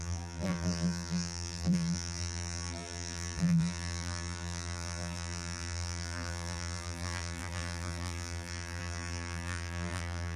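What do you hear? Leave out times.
Kitchen tap running in a steady stream into a stainless steel bowl in the sink. A few sharp knocks sound over the water.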